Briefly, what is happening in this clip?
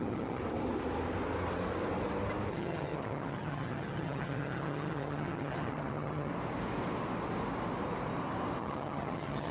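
Tram running on street track.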